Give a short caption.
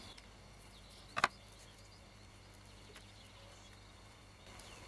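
Scattered sharp metallic clicks and taps of a small open-end wrench on the nut of a hand-drill crank handle and of the small steel parts being set down on the bench.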